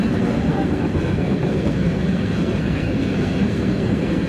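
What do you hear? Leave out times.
Long mixed freight train of tank cars, covered hoppers and gondolas rolling steadily past, its steel wheels running on the rails.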